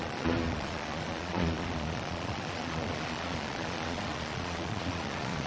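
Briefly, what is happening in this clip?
Steady rush of wind over the microphone from a moving train, with rough sea surging below.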